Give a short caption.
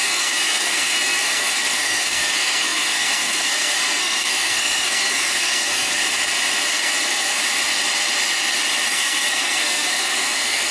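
Live-steam 5-inch gauge model steam locomotive giving off a steady hiss of escaping steam, with no exhaust beats, slowly fading a little.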